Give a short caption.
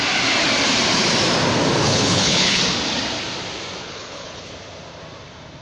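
Airbus A350-900 jet airliner passing low overhead on landing approach with its gear down.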